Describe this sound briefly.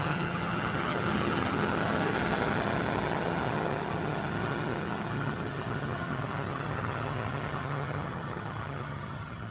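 Heavy truck's diesel engine labouring up a steep grade.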